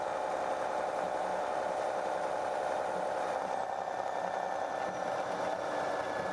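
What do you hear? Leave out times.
Detroit Diesel Series 60 engine and Allison transmission of an MCI D4500 transit coach under way, heard from inside the bus as a steady drone with a faint high whine. The recording is processed to cancel passengers' voices, which gives it an odd, hollow quality.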